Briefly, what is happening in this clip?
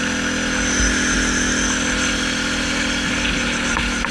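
Quad bike (ATV) engine running steadily as it is ridden along a dirt track, its pitch dipping and recovering a few times with changes of throttle, with an occasional sharp knock.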